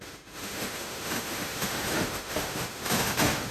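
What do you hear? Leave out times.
A clear plastic bag crinkling and rustling as crushed cardboard boxes and packaging are picked up and stuffed into it.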